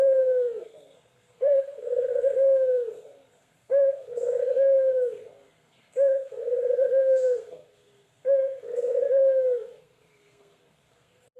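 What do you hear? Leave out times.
Male ringneck dove (local puter) cooing over and over.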